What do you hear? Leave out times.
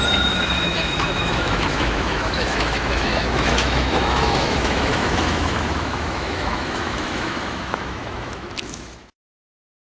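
Green Milan ATM Sirio tram (7000 series) running along the rails past a platform, with a steady low rumble. Its wheels squeal in short high-pitched tones on and off throughout.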